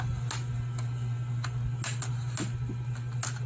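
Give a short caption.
Plastic clips of a Lenovo ThinkPad E540's bottom access cover clicking and snapping as a plastic pry tool is worked along its edge, in scattered sharp clicks.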